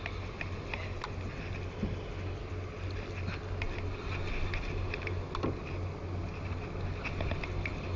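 Large conventional fishing reel being cranked while playing a hooked fish: scattered light clicks and ticks from the reel over a steady low hum.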